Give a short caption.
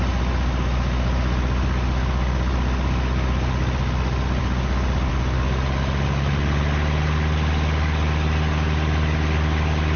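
Cub light aircraft's piston engine and propeller running steadily, heard inside the cockpit with wind noise.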